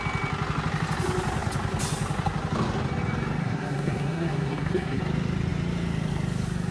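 A motor vehicle engine running at low revs, a steady low throb.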